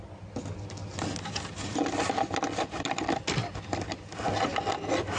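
Handling noise: a run of clicks, knocks and rubbing as the phone and things on the repair bench are moved by hand, busiest from about one and a half seconds in.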